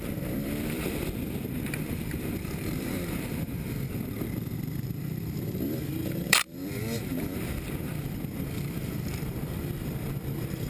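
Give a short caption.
Kawasaki KDX220's two-stroke single-cylinder engine running under load, its pitch rising and falling with the throttle.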